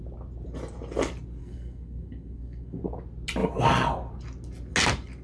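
Slurping the last of the sauce from a tipped-up bowl, then a breathy exhale, and about five seconds in a sharp knock, the loudest sound, as the ceramic bowl is set down on the tray.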